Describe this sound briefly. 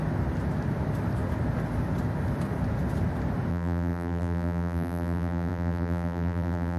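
Steady cabin noise inside an Airbus A380 as it taxis: its Rolls-Royce Trent 900 engines at low taxi thrust heard through the fuselage as an even, low rumble that does not rise or fall.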